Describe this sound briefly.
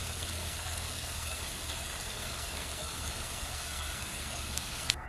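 Steady rush of a small rock waterfall splashing into a pond, under a low steady hum.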